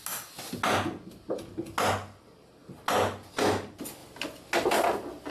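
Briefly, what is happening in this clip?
Hammer striking wood: a run of irregular taps with several harder blows in between, as wooden trim is fitted along a cabin beam.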